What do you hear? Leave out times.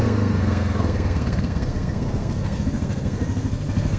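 ATV engine running as the machine rides along a dirt trail, its engine note shifting up and down several times with the throttle.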